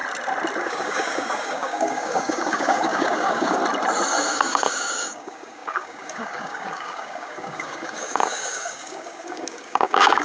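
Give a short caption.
Scuba diver breathing through a regulator underwater.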